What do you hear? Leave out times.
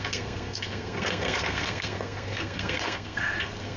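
Scattered clinks, knocks and clatter of kitchen dishes and utensils on a counter, at irregular intervals, over a faint steady low hum.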